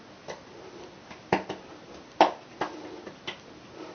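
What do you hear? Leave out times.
Fingertips patting moisturiser onto freshly shaved, raw-feeling skin of the face and neck: irregular light, sharp pats, a dozen or so.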